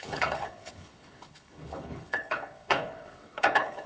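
Brake pad and its metal shims being worked loose inside a truck's front brake caliper: a handful of sharp metallic clicks and knocks, some with a brief ring, spread across the few seconds.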